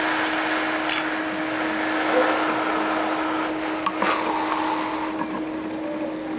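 A glass cap set down onto a glass piece with a single sharp glass-on-glass clink about three and a half seconds in. Under it is a steady low hum and hiss; a fainter click comes a little over half a second in, and the hiss drops away near the end.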